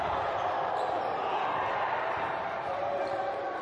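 Gymnasium crowd noise: many voices shouting and talking over one another in a large echoing hall as the players celebrate, easing slightly in level.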